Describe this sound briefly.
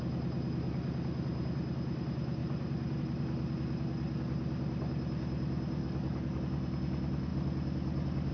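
Gorenje SensoCare washing machine running a service-mode test: the drum turns steadily with water swirling inside, giving a steady motor hum and a faint high whine that creeps slightly higher.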